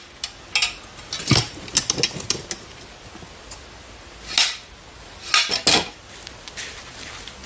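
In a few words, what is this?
hand tools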